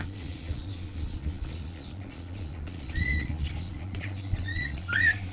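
Baby monkey giving three short, high squeaks in the second half, over a steady low hum with a few faint taps.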